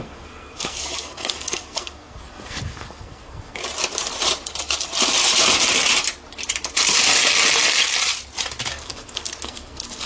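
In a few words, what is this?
aluminium foil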